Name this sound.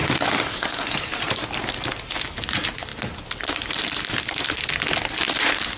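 packaging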